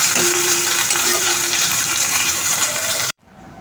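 Sheem paturi paste frying in a leaf-lined kadai, sizzling steadily, with a few clicks of a spatula stirring it. The sizzle cuts off suddenly near the end.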